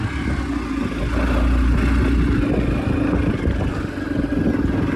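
Motorcycle engine running under way on a rough dirt track, with a steady low hum and scattered knocks and rattles from the bumps. The rumble swells about one and a half seconds in, then eases.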